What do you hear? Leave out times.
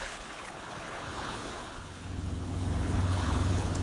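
Ocean waves washing in.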